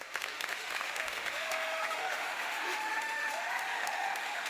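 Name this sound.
audience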